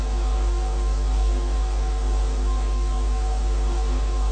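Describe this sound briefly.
Steady electrical mains hum from the recording chain, a low drone with a string of buzzy overtones above it.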